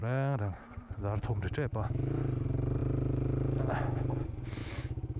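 A Yamaha sport motorcycle's engine running at low revs as the bike rolls off slowly, steady at first and then settling into an even throb. A short hiss comes about four and a half seconds in.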